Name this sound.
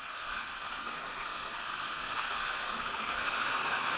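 water slide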